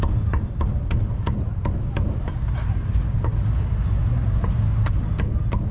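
A heavy cleaver chopping roast duck on a thick round wooden chopping block: a quick irregular series of sharp knocks, about two to three a second, over a steady low rumble.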